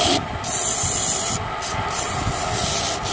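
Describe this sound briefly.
A hand chisel cutting into wood spinning on a homemade wood lathe: a continuous scraping rasp, broken by many brief gaps as the tool lifts off the wood.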